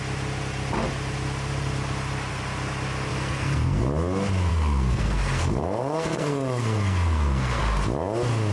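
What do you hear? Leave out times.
Mazda MX-5's four-cylinder engine idling steadily through a Goodwin Racing Street Single aftermarket exhaust with header and midpipe.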